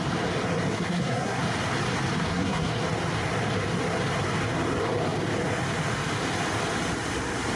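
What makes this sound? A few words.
jet engine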